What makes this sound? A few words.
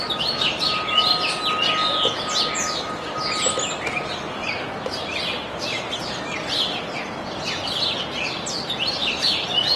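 birds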